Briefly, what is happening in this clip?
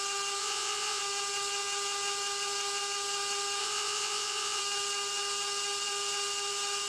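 Small acrylic Tesla turbine spinning at high speed, driven through its inlet tube: a high, steady whine with overtones over a hiss.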